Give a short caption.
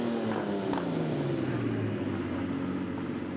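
Lamborghini Countach's V12 revving as the car drives past.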